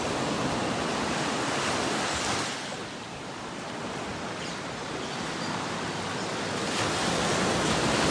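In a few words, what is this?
ocean waves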